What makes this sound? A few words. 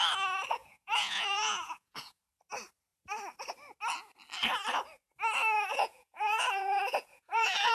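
baby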